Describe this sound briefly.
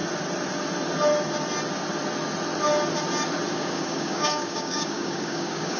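CNC router spindle running steadily while a dovetail bit cuts into a wood panel, with the dust extraction going.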